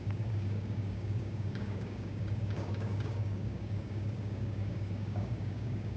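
Sliced onions sizzling in hot oil in a wok as a wire skimmer scoops them out into an aluminium colander, with a few light clicks and scrapes. A steady low mechanical hum runs underneath.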